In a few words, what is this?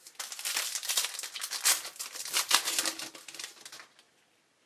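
card pack wrapper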